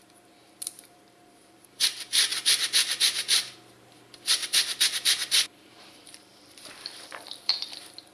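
Lemon peel being grated on a metal box grater: two runs of quick rasping strokes, about a second and a half and then a second long. Softer scattered rustling follows near the end as the grated carrot and nuts are handled in the steel bowl.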